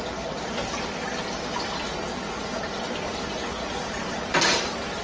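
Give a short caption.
Plantains and tamales sizzling steadily as they fry in oil in a pan on a gas burner.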